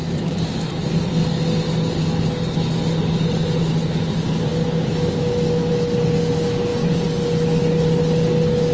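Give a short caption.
Cabin noise of an Airbus A320-family jet landing: a steady engine drone with a low hum and a higher whine.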